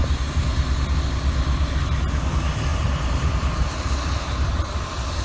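Diesel engine of heavy earthmoving machinery running steadily: a continuous low rumble with no changes in pace.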